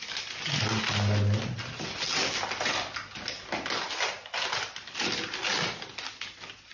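Wrapping paper rustling and crinkling in irregular bursts as a gift is unwrapped by hand, with a short low murmur about half a second in.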